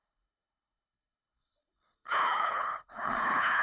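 A woman breaking down crying: two loud gasping sobbing breaths about two seconds in, the first with a short catch in the voice.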